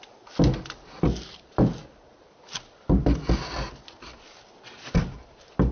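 A wooden ladder knocking against a wooden board wall as it is set in place: about six dull thunks, with a quick cluster of them in the middle, one followed by a brief scrape.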